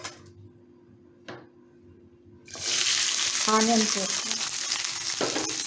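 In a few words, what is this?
frying onions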